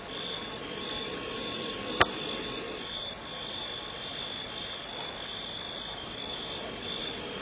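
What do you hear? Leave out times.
Night insects trilling steadily in a high, even, finely pulsing band.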